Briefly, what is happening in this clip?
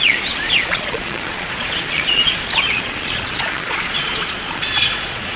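Songbirds singing and calling, many short chirps and trills overlapping continuously, over a steady faint hiss.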